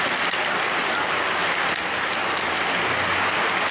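Model trains running on the layout: a steady rush of wheels on track with scattered sharp clicks, two louder ones about half a second and two seconds in. A low hum joins about three seconds in.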